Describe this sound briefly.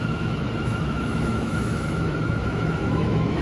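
New York City subway train in an underground station: a steady rumble and hiss.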